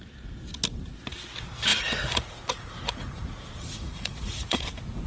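Scattered knocks and clicks of PVC drain pipe and a repair coupling being handled and set into place in a dirt trench, with a short scuffing about one and a half seconds in and one sharper knock about four and a half seconds in.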